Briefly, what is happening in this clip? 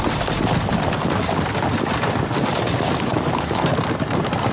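Hooves of several horses beating quickly and unevenly on a dirt road, a rapid run of overlapping clip-clops.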